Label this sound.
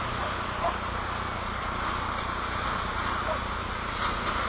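surf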